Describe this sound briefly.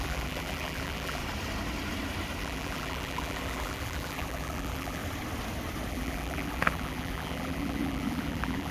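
Small koi-pond waterfall splashing steadily over rocks.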